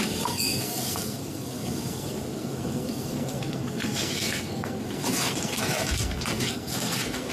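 Sugar sand being scooped and poured with a plastic cup: scattered rustling and light clicks about half a second in and again through the second half, over a steady low background noise.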